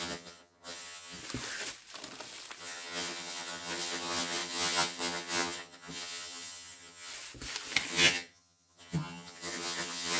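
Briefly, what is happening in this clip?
Bubble wrap and small plastic bead bags crinkling and rustling as they are handled and unwrapped, in irregular spurts.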